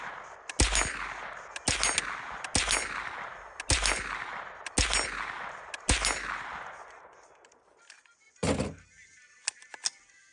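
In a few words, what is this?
rifle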